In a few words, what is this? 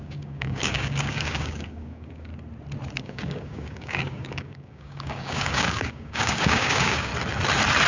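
dry leaves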